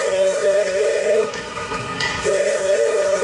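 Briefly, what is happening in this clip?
ALCO S2 switcher locomotive's air horn sounding a steady chord of several notes in about seven long blasts, broken by short gaps.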